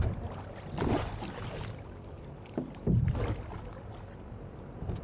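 Water splashing and sloshing in a few irregular bursts, the strongest about two and a half seconds in.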